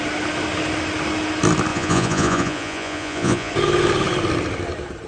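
Electric hand mixer running at speed, its beaters whisking oil into beaten eggs and sugar for a cake batter in a glass bowl. There are a couple of sharp knocks along the way. Near the end the motor's pitch drops and it winds down to a stop.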